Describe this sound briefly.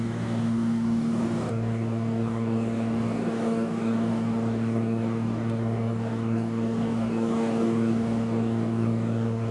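Britten-Norman Islander's twin piston engines and propellers droning steadily in flight, heard inside the small cabin.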